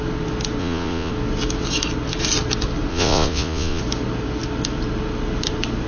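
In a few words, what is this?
tool handling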